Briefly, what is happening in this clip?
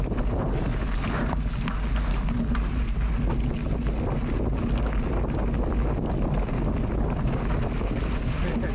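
Loud, steady wind buffeting the microphone as a low rumble, with many small clicks and rattles scattered through it.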